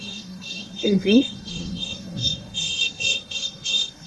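Rapid high-pitched beeping in the background, about four short beeps a second, growing louder toward the end. A brief voice sound comes about a second in, over a steady low hum.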